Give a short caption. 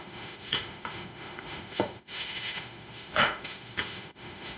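Wooden rolling pin rolling out flour-dusted methi paratha dough on a round wooden board, with irregular rubbing and scattered clicks.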